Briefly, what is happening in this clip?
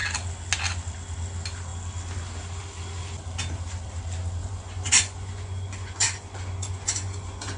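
Batter frying in hot oil in a pan: sizzling with many sharp pops and clicks.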